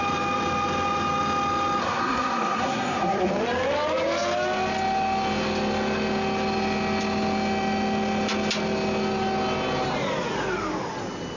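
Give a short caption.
Hyundai R140W wheeled excavator driving, its engine and travel drive giving a whine with many overtones.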